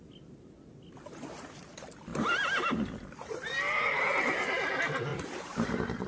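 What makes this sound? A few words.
zebra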